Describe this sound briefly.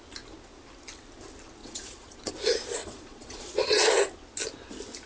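Two people eating rice and dal with their hands from steel plates: soft, scattered clicks and squishes of fingers working the food and of chewing.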